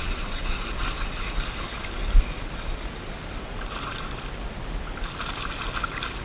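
A hooked largemouth bass thrashing and splashing at the water's surface in short bursts: at the start, about four seconds in, and again about a second and a half later.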